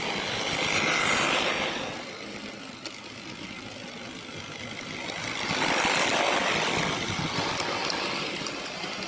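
Model train running along the layout track: a whirring, rattling run of motor and wheels on rail. It swells twice as the train passes close, then cuts off abruptly near the end.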